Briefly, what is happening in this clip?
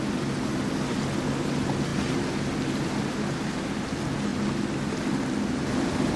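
Intrepid powerboat running fast past, its hull rushing through the water with a steady spray noise.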